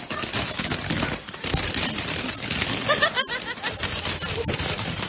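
Firecrackers going off in rapid succession, a dense continuous crackle of pops. A short cluster of brief high squeals comes about two and a half seconds in.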